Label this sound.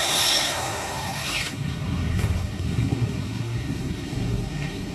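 electric drill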